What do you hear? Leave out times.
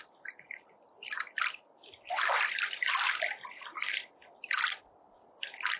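Small lake waves lapping at the shore: short, irregular splashes and sloshes, sometimes in quick clusters, with brief gaps between.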